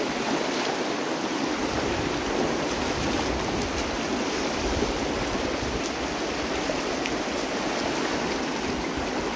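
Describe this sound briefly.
The North Fork of the Virgin River rushing steadily over a shallow, rocky riffle.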